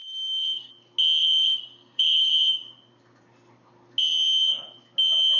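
Smoke alarm sounding in the three-beep fire pattern: loud, high-pitched beeps about a second apart in groups of three, with a pause between groups and the second group starting about four seconds in. It has been set off by a cardboard pizza box heating in the oven.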